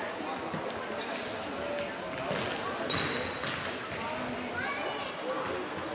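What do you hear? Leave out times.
Indoor football match in a sports hall: the ball being kicked and bouncing on the hard floor, with players' and spectators' voices and calls echoing around the hall.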